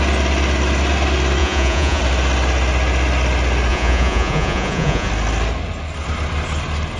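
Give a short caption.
Massey Ferguson 385's four-cylinder diesel engine running steadily under load as the tractor pulls a heavily loaded sugarcane trolley.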